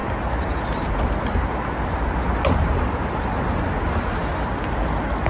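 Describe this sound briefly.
Small birds chirping faintly in short high calls scattered through, over a steady low outdoor background, with two sharp clicks.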